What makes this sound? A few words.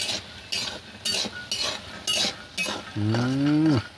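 spatula in wok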